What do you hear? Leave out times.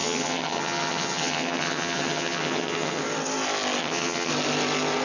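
A pack of modified race cars' V8 engines running hard, with the pitch sliding up and down continuously as cars pass by.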